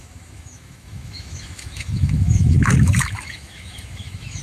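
A hooked rohu thrashing at the water surface, one splash a little before three seconds in, over faint bird chirps.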